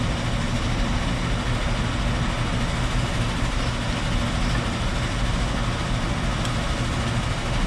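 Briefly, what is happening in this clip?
Loud construction-site machinery running steadily with a low hum, a noise likened to cement being poured into a big barrel.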